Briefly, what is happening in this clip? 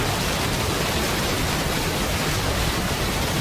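Steady rain, an even hiss with no single drops standing out.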